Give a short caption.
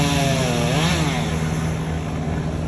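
Chainsaw running up in a tree.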